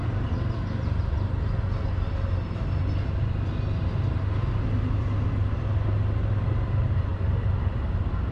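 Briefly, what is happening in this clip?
Motorcycle engine running steadily at low road speed, a constant low drone, with street traffic around it.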